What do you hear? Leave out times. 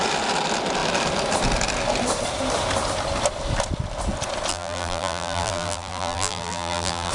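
16 mm-scale live steam garden railway locomotive running with a steady hiss of steam, its train of small wagons rattling and clicking over the track joints.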